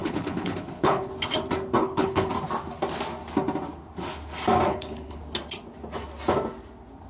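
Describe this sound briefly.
Steel balls, cage and races of a new, tight-fitting CV joint clinking, knocking and scraping against one another as the balls are worked into place by hand, the joint knocking on a stainless steel sink.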